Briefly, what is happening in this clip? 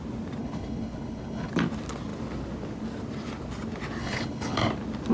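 Small desk handling sounds while washi tape is pulled and pressed onto a paper planner page.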